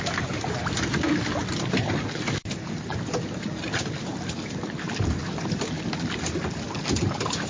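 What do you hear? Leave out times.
Water lapping around a small open fishing boat, with wind on the microphone and scattered sharp knocks against the hull.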